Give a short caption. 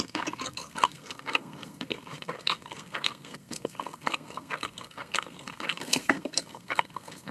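Close-miked chewing of a mouthful of pork kimchi stew and rice, made of many small wet clicks and crunches.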